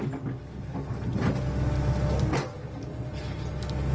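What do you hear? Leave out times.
Hitachi 110 hydraulic excavator's diesel engine running under load while digging, its sound dropping and building back up several times as the hydraulics work the arm and bucket. A few sharp knocks come from the bucket in the soil.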